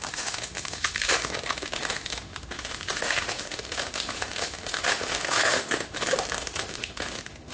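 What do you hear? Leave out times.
A baseball card pack's foil wrapper being torn open and crinkled off the cards by hand.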